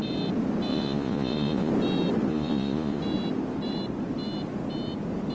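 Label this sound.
variometer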